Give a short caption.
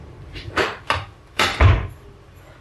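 Breadcrumbs being poured into a plastic measuring container.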